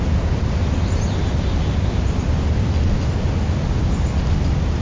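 Outdoor ambience: a low steady rumble with a few faint, high bird chirps scattered through it.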